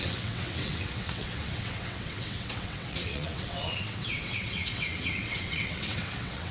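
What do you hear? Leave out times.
Cats eating rice from a metal tray, with chewing and a few sharp clicks. A bird chirps.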